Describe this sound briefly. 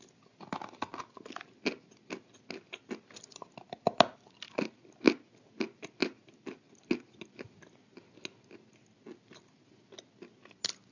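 Close-miked biting and chewing of hard, dry lumps.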